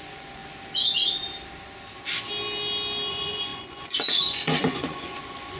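Portable halogen floodlight and its yellow tubular metal stand handled on a wooden table: a few sharp knocks and clatters in quick pairs, a little past the middle and again near the end.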